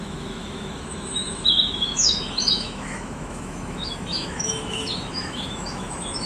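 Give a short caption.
Small birds chirping outdoors: many short, high chirps in scattered clusters, some louder and nearer than others.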